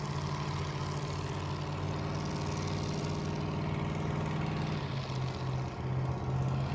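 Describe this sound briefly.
An old convertible sedan's engine held at high revs during a burnout, its rear tires spinning on the pavement and smoking. The engine note stays steady.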